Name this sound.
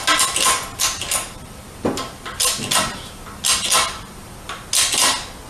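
hydraulic jack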